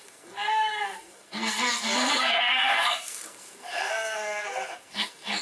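A doe goat in labour bleats three times. The middle cry, about a second and a half long, is the longest and loudest and wavers.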